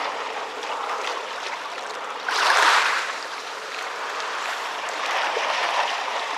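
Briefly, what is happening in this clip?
Ocean waves breaking on a beach.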